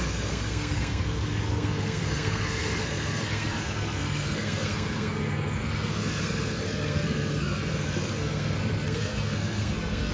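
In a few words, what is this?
street sweeper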